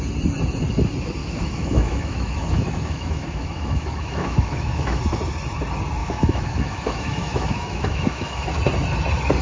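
Train running on the heritage line: a steady rumble of wheels on rails, with scattered knocks and clicks from the track.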